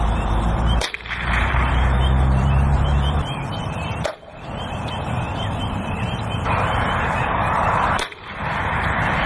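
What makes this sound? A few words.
air rifle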